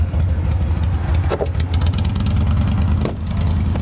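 A vehicle engine idling with a steady low rumble, with a few sharp clicks and taps from handling a motorcycle's luggage, two of them close together near the end.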